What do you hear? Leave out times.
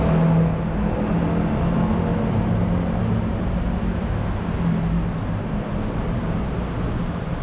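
Escalator running: a steady low mechanical rumble heard from on the moving steps.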